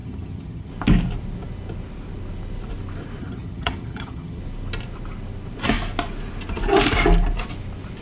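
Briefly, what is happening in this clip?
Handling noises from a circuit board and soldering tools on a wooden desk: scattered sharp clicks and taps.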